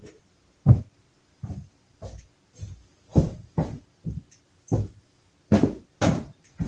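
Footsteps on the wooden floor overhead, heard from the basement below: a run of dull thumps, about two a second.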